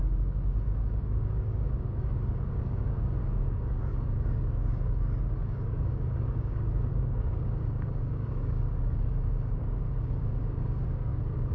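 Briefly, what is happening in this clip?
Semi truck's diesel engine idling, a steady low rumble.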